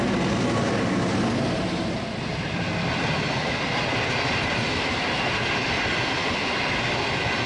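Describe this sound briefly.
Long-distance passenger train hauled by a Chinese-built diesel locomotive, approaching and running through the station.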